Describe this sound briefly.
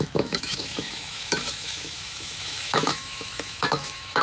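Vegetables sizzling in a hot carbon-steel wok over a wood fire.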